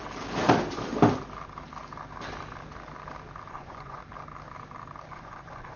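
Steady hiss with a faint hum underneath, broken by two sharp knocks about half a second in, half a second apart.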